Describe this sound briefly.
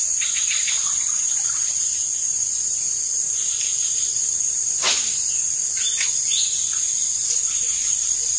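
Steady high-pitched insect chorus, with a few faint chirps and three sharp clicks spread through it.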